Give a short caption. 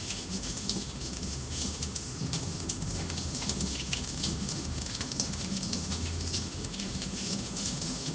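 Tap water running into a stainless steel sink, splashing as raw chicken pieces are rinsed by hand under the stream.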